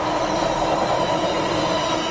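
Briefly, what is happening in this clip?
Container freight train running through at speed.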